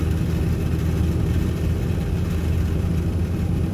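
Steady low drone of a Peterbilt 579's Paccar MX-13 diesel engine heard from inside the truck's cab.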